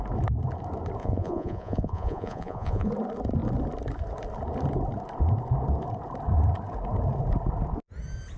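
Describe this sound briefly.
Water heard through an underwater camera in shallow sea: muffled low rumbling and sloshing, with faint scattered clicks.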